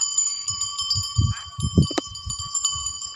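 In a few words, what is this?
wind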